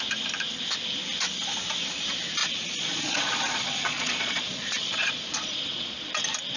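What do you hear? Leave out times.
Metal tools clicking and clinking as the bolts of a home-made bandsaw's blade guide are worked with a wrench and socket tools on its steel table.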